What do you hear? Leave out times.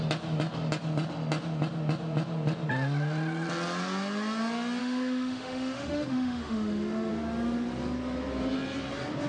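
Drag-racing car engines at full throttle.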